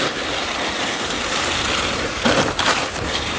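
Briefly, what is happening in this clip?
Cross-country skis and pulk sled runners gliding with a steady hiss over crusted snow, as a team of two dogs tows the skier.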